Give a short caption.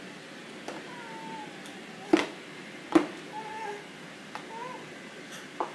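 A hard plastic bowl knocking and clattering against a plastic high-chair tray.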